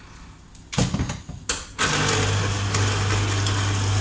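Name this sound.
juicer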